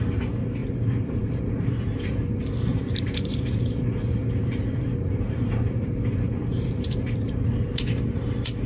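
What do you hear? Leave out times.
Fingers handling a small diecast toy car, with light rustles and taps over a steady low hum.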